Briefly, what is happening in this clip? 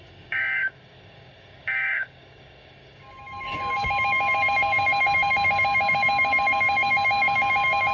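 Weather radio sounding an emergency alert.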